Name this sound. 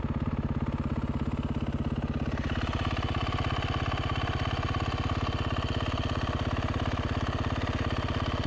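motorcycle engine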